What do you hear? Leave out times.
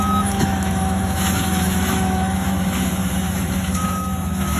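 ASV RT-135 compact track loader running steadily under load with its Fecon forestry mulcher head working brush.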